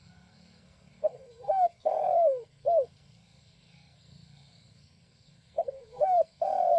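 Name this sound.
dove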